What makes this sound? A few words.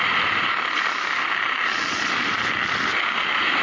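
wind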